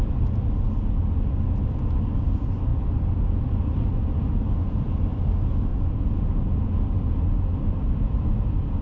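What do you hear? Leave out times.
A car driving steadily at speed: an even low rumble of tyres and engine, with no changes.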